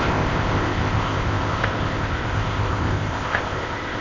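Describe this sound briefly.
Car road noise, a steady rushing that fades slowly.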